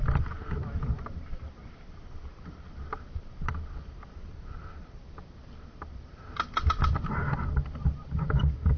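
Steady low rumble of wind and handling noise on the microphone. About two-thirds of the way in comes a quick run of sharp cracks, several in half a second, and more start near the end: an airsoft gun firing a burst.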